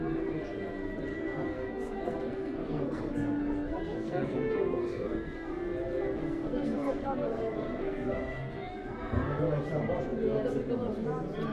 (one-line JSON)
{"title": "Rijeka, Croatia, Night Of Museums - Night of Museums 2017 - Muzej Grada Rijeke", "date": "2017-01-27 19:45:00", "description": "Night Of Museums 2017", "latitude": "45.33", "longitude": "14.44", "altitude": "35", "timezone": "GMT+1"}